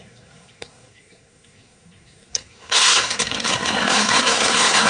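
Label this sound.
toy motor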